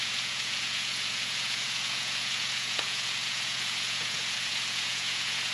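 Sausage, mushrooms, onions and peppers sizzling steadily in a frying pan, with a single light tap about halfway through.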